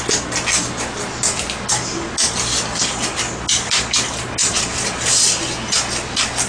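Close-up eating sounds: irregular sharp clicks and wet smacks from chewing tteokbokki and fried snacks, with light taps of chopsticks and food against plastic takeout containers.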